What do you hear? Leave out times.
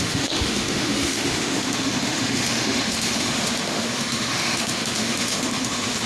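N-scale model freight train behind a Kato F7 locomotive set, running on T-Trak module track.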